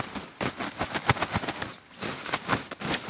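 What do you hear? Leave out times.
Rustling and crinkling of sleeping bag fabric as the bags are pulled and fitted together by hand, with a dense, irregular run of small crackles.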